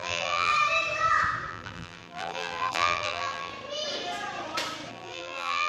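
Children's voices shouting and chattering in play, high-pitched and in several loud bursts.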